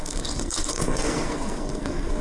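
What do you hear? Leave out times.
Close-up crackling and tearing of a large shrimp's shell being peeled apart by hand, in scattered sharp clicks and short crinkly bursts.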